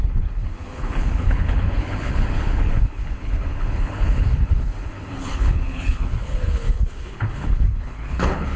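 Heavy diesel earthmoving machinery (a dump truck, then a wheel loader) running with a dense low rumble. There is a short sharp noise about eight seconds in.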